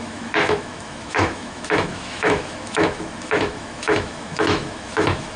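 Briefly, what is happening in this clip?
Kitchen knife chopping thin egg omelette on a plastic cutting board.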